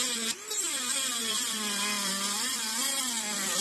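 Handheld rotary tool with a cut-off wheel cutting through a flat aluminum bar: a high whine with a gritty hiss. The pitch sags and recovers as the wheel is pressed into the metal, and it eases off briefly about half a second in.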